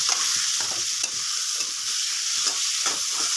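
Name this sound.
frying chicken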